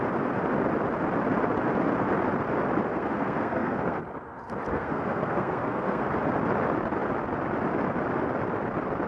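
Wind rush and road noise on the camera microphone of a motorcycle riding at speed, a steady rumbling hiss that dips briefly about four seconds in.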